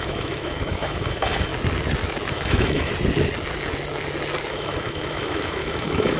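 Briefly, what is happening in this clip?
Genesis V2100 mountain bike being ridden: a low, steady rumble of riding with light rattling.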